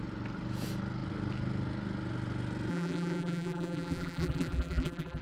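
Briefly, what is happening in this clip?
Four-wheeler (ATV) engine running and getting louder as it comes close.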